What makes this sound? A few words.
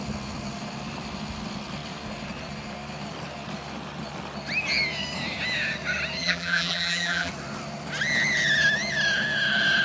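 child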